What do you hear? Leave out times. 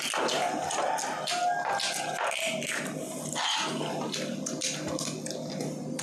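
Close-miked eating sounds: chewing and slurping.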